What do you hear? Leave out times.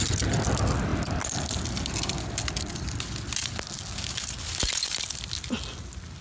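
Icicles and ice-glazed shrub twigs snapped and broken by hand: a scatter of sharp cracks and glassy clicks.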